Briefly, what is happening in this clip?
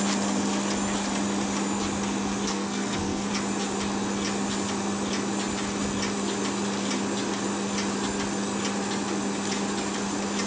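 FR900 continuous band sealer running, its conveyor drive motor and cooling fan giving a steady hum with an airy hiss, overlaid by many light clicks and rattles from the moving mechanism as a plastic bag is fed through.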